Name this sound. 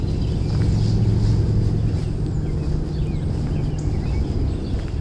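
birds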